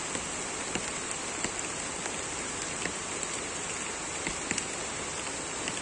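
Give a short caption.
Steady rain falling on forest vegetation.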